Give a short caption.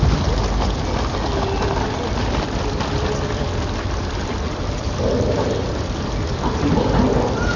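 Steady low rumble and hiss of construction noise.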